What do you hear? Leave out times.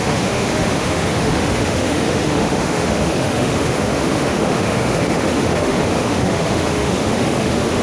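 Small rocky river running over stones and gravel: a steady rushing of water.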